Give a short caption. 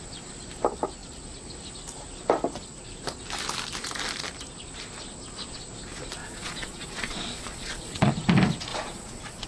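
Scattered clatter and knocks of dishes, trays and utensils being set down and moved about on a wooden table.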